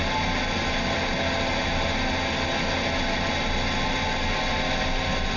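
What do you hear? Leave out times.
John Deere 750K crawler dozer's diesel engine running steadily under load while the blade pushes dirt, heard from inside the cab.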